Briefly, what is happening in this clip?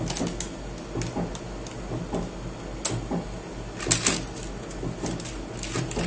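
Parchment baking paper crinkling and rustling, with scattered light clicks and taps as twisted puff pastry strips are picked up and laid on a lined baking tin.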